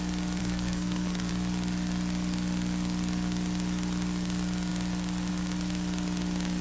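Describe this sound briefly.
Steady electrical hum with two strong low tones, under an even hiss, unchanging throughout.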